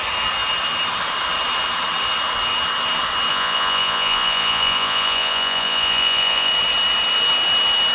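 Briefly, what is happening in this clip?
Handheld electric heat gun running, a steady rush of blown air with a high, steady whine from its fan motor.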